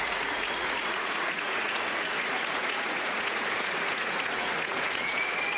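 Concert audience applauding, with a thin rising whistle heard about four and a half seconds in.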